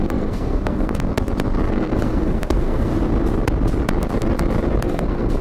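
Loud V4 sportbike with an aftermarket Akrapovič exhaust, dB killer fitted, running at speed with a rapid, irregular crackle of exhaust pops over the engine note.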